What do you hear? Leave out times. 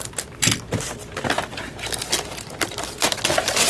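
Trading-card pack wrappers crinkling and tearing as packs are opened.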